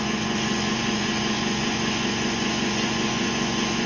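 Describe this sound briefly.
Steady mechanical hum of a running motor.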